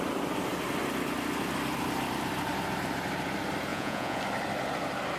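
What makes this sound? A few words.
car engine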